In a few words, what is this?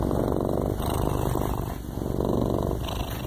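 cat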